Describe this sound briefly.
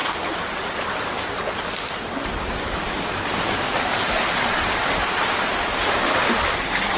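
Small waves washing against a rocky shore, a steady rush of water, with wind buffeting the microphone at times.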